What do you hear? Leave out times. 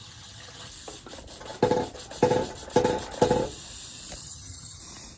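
A vintage Märklin toy steam engine runs with a faint steady hiss while the Metallbaukasten-built toy hammer it drives knocks down.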